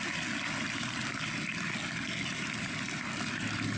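Steady murmur and background noise of an audience crowd in a large hall.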